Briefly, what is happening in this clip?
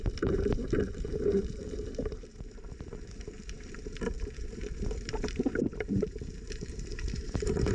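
Water sloshing and gurgling, mostly low and dull, with scattered irregular knocks and clicks.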